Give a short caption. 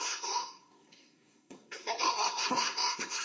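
Baby laughing hard in two long bouts of rapid, high-pitched belly laughs.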